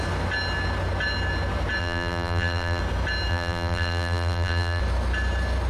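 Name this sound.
diesel locomotive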